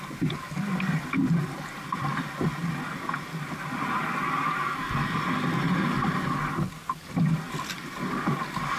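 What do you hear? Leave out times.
A Sun Dolphin kayak being paddled, with water sloshing along the hull.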